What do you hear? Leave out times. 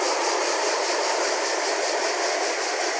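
Wide, fast-flowing river rushing steadily over a shallow riffle and around rocks, with white water breaking at the surface.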